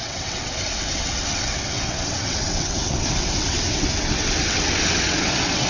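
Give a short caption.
Single-deck bus driving over a level crossing and past on a wet road: low engine rumble with tyres hissing on the wet surface, growing steadily louder as it comes close.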